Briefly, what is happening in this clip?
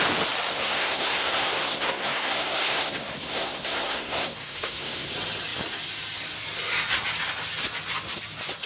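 Abrasive media-blasting nozzle hissing with high-pressure air, cutting out and starting again several times.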